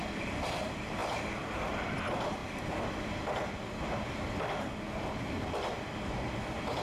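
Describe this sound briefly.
Kanto Railway diesel railcar heard from inside the driver's cab, running along the line.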